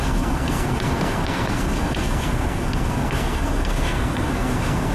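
Chalk writing on a chalkboard: a run of short, sharp taps and light scratches as letters are formed, over a steady low background hum.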